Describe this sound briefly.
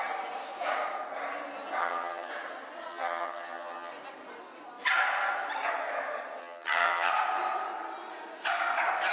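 Dog barking and yipping repeatedly in an echoing hall, each bark trailing off.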